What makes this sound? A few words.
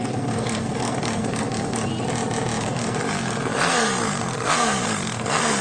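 motorcycle engine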